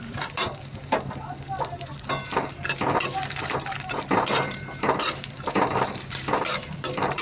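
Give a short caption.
Flat metal spatula scraping and clinking in a metal kadai, stirring cashews, raisins and a bay leaf frying in hot ghee, with a sizzle behind the irregular scrapes.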